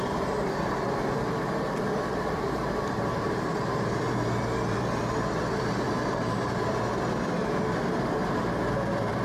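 CrossCountry Voyager diesel multiple unit drawing slowly into the platform: a steady low running noise from its underfloor diesel engines, whose hum strengthens about three seconds in.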